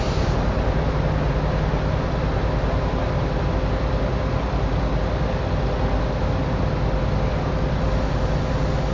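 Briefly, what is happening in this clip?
A heavy vehicle's engine running steadily with a constant hum, no change in pitch or level.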